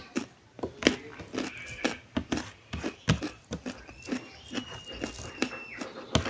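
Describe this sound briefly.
A bare hand mixing rice into chicken curry on a plastic plate, making irregular wet squishing sounds and sharp clicks.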